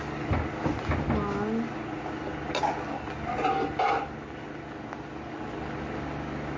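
Sugar poured from a crinkling plastic bag into a bowl, with a few sharp clicks and knocks of a spoon against the bowl, one about two and a half seconds in and another over a second later.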